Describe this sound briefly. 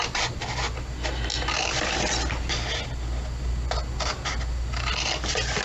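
Large scissors cutting through paper, a run of short snips at irregular intervals, with a low steady hum underneath.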